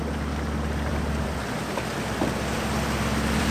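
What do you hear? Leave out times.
Four-wheel-drive vehicle driving, its engine running with a low hum under rushing road and wind noise that grows steadily louder.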